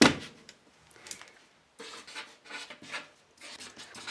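A sharp knock near the start, then a white paint marker scratching across a card in a few short strokes as a word is written by hand.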